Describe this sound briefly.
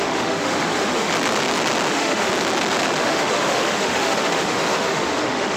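Two-stroke 25 hp Evinrude outboard motor running steadily under way on an aluminum boat, a constant hum.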